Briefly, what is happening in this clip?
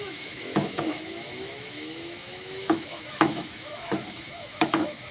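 Metal spoon knocking and scraping against a cast-iron frying pan as it stirs willow catkins about in shallow water: a scattering of faint, sharp taps at irregular intervals.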